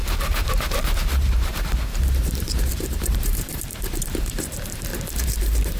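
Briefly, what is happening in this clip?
Wood fire crackling: a steady, irregular run of small sharp pops and snaps, with a low rumble underneath that comes and goes.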